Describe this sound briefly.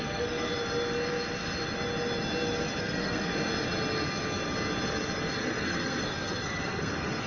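Embraer ERJ-175's GE CF34 turbofan jet engine starting up.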